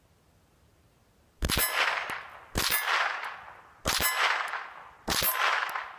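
Ruger 10/22 semi-automatic .22 rimfire rifle firing four shots about a second and a quarter apart, each sharp crack followed at once by the ringing clang of a struck steel target that dies away over about a second.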